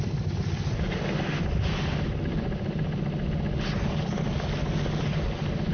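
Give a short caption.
Steady low motor hum on a boat.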